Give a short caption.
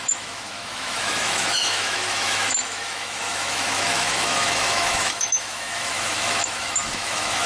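Thread-rolling machine running as a steel rod is pressed between its grooved dies: a harsh, even mechanical din over a low hum, with a few sharp metallic clicks.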